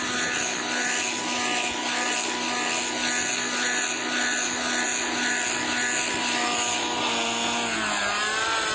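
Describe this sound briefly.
Thunder Tiger Raptor 90 model helicopter's nitro engine and rotor running at a steady high pitch while it hovers low.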